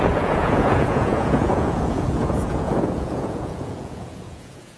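Severe-storm noise: a loud, continuous rumble of wind with rain, with no distinct claps or separate strikes standing out. It fades away over the last two seconds.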